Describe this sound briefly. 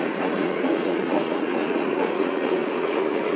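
Several model trains running at once on metal track: a steady clatter of wheels and motors with no break.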